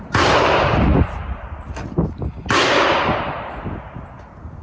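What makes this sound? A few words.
rifle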